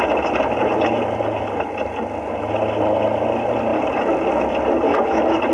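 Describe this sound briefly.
Side-by-side UTV's engine running steadily as it climbs a rocky trail, heard from the driver's seat.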